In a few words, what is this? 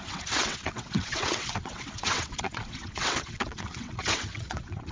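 water splashing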